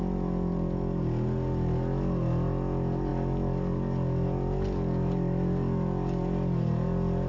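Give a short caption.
Off-road vehicle's engine running at fairly steady revs.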